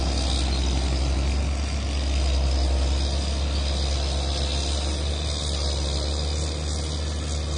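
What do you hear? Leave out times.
John Deere 670G motor grader's diesel engine running steadily under load with a deep low rumble as it pulls its blade through loose gravel. The level swells and eases slightly a few times.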